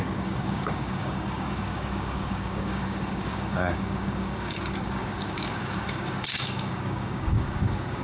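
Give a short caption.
A two-piece fishing rod handled and set down on a tiled floor: a few light clicks.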